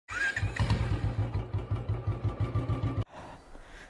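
Motorcycle engine starting and running with an even, rhythmic low thump. It cuts off suddenly after about three seconds, leaving quieter street noise.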